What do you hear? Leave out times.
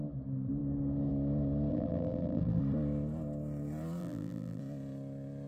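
Air-cooled VW Beetle-bodied off-road race cars passing at high, fairly steady engine revs. The engine pitch jumps abruptly several times.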